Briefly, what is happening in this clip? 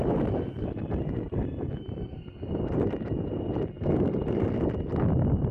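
Wind buffeting the microphone in irregular gusts, a loud rising-and-falling rumbling hiss, with a faint steady high tone underneath.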